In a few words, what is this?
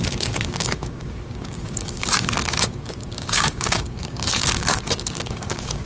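plastic folder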